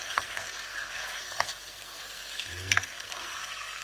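Diced turkey meat sizzling as it is seared in an enamel pot, stirred with a wooden spoon that knocks against the pot three times, loudest about three seconds in.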